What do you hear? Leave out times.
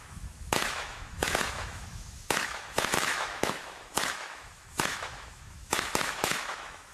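Broekhoff Centipede firecracker chain going off: a hissing fuse.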